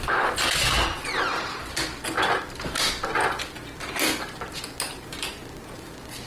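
Hands handling thin red balance-lead wires on a battery pack: irregular clicks and rustles of wire being pulled from a bundle and bent into place, loudest in the first second, then a few sharp clicks that thin out toward the end.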